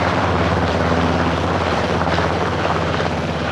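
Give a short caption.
NH90 helicopter flying low just after lift-off: steady rotor beat with a rushing turbine sound.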